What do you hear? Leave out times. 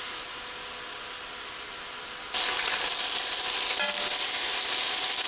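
Chopped onion hitting hot butter and oil in an enamelled cast-iron pot.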